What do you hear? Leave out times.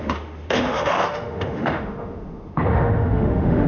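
Skateboard sounds: urethane wheels rolling on concrete with sharp clacks of the board.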